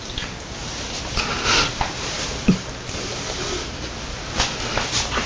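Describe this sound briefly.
Cats eating wet food from a steel bowl: wet chewing and licking with scattered small clicks.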